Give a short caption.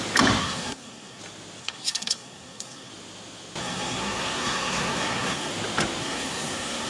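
Steady machine-shop hum with scattered clicks and knocks of tool handling and of the sliding door on a DMG Mori DMU 50 five-axis CNC mill, during a tool change.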